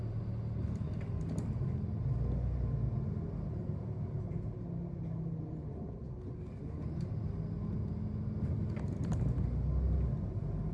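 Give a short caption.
City bus driving, heard from inside the passenger cabin: a steady low rumble of drivetrain and road, with a faint whine that rises and falls as the bus changes speed. A few brief clicks and rattles come through.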